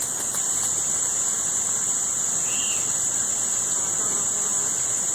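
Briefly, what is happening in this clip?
Steady, shrill insect chorus, an unbroken high-pitched trilling drone.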